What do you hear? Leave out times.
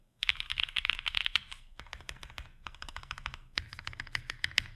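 Fast typing on a TG67 V2 mechanical keyboard fitted with stock Gateron Summertime V2 linear switches, straight out of the box: a creamy clack with a deeper tone from the keyboard. The keystrokes run in a dense stream.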